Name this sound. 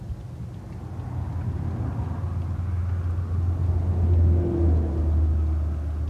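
draining liquid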